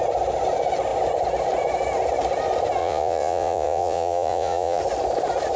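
Radio-controlled dump truck's small electric drive motor and gearbox running steadily as it drives, a continuous whirring buzz.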